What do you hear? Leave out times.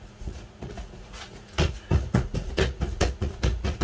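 Hands rolling and shaping bread dough on a metal work bench: repeated soft knocks and slaps of dough and hands against the bench.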